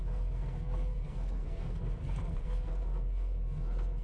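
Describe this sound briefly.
A vehicle's engine running steadily while driving along a gravel driveway, heard from on board: a constant low rumble with a steady whine over it.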